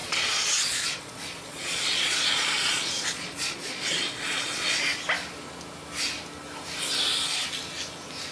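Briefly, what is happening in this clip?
Milking machine hissing in bursts as its teat cups are put on a cow's teats: air sucking in through the open cups, over a steady low hum from the vacuum.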